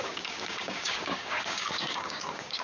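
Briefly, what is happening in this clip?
Close-miked noodle slurping and wet chewing, with many small mouth clicks and smacks.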